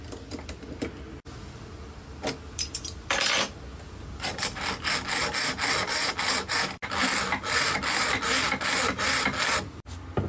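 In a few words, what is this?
drill driver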